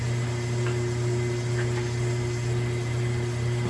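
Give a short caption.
1997 Hampton Bay Rockport ceiling fan running with a steady low electrical hum from its motor and a few faint ticks. With the pull chain on low the motor buzzes a bit: it is trying to spin faster than its small start-winding capacitor allows.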